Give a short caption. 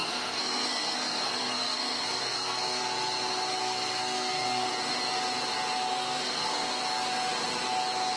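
Scandinvent CNCut CNC stone machine running, its spindle tool working a stone slab under water coolant: a loud, steady machine noise with a high whine.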